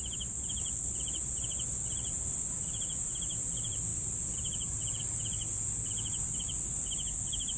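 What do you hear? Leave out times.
Crickets at night: a steady high-pitched trill throughout.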